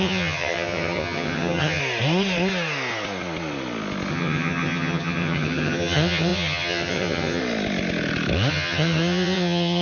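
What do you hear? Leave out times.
Stihl two-stroke chainsaw revved up and down in a series of quick throttle blips.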